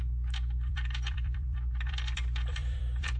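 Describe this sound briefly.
Scattered light clicks, taps and scrapes of a bolt and fingers working among plastic engine parts and hoses as the bolt is fed by hand into a hard-to-reach hole beneath an intake-manifold solenoid. A steady low hum runs underneath.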